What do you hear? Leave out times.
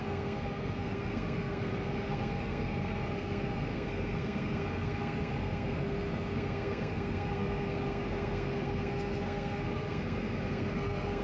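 Engine and road noise inside a vehicle moving steadily at highway speed: a continuous low rumble with a constant droning hum.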